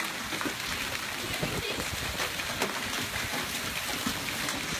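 Hailstorm: hail and rain coming down hard, a dense, continuous patter of many sharp impacts over a steady rushing hiss.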